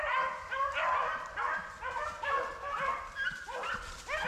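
A pack of beagles baying on a rabbit's trail: several dogs' voices overlap in repeated cries, each one falling in pitch. The dogs are on the scent, running a swamp rabbit.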